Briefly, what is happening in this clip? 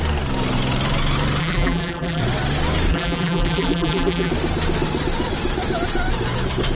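Radio-controlled truck's motor and drivetrain running, its pitch rising and falling with the throttle, with tyre and body noise as it drives over mud and grass.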